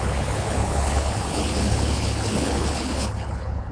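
Water from a garden hose splashing steadily as it rinses a golf cart's rubber floor, with the runoff pouring onto concrete. It cuts off sharply a little after three seconds in.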